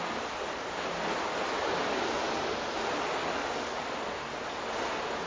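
Water jetting from a pistol-grip garden hose spray nozzle and splashing onto a painted car panel, a steady hiss.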